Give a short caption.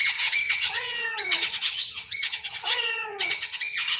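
Small birds chirping busily.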